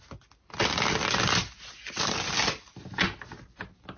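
A deck of tarot cards being shuffled by hand in two rustling runs of cards slipping against each other, then a single sharp click near the end.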